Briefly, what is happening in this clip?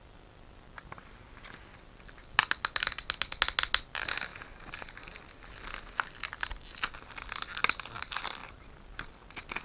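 Plastic shrink-wrap on a five-pack of DVD-RW cases being picked at and peeled off by hand.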